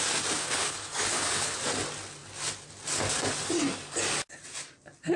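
Crinkling and rustling of thin plastic packaging, with many quick crackles, as a cat plays with a plastic bag. It cuts off suddenly about four seconds in, and a single short, sharp sound comes near the end.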